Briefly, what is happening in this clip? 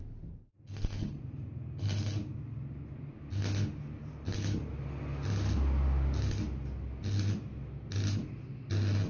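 Stick (arc) welder striking and running short arcs on a steel frame.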